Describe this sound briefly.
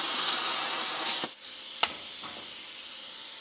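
Arcdroid CNC plasma cutter's torch cutting steel plate.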